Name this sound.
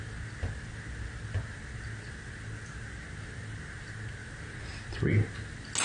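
miniatures handling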